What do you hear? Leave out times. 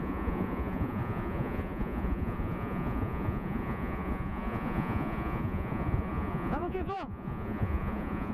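Honda CB600F Hornet's inline-four engine running through an aftermarket Atalla 4x1 exhaust at highway cruising speed, under heavy wind rush on the rider-mounted microphone.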